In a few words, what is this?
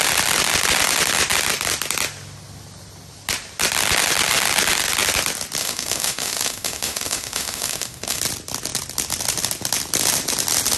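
fireworks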